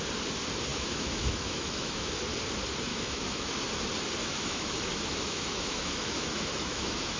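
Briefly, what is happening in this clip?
Steady wind hiss and low buffeting rumble on a phone microphone during a chairlift ride.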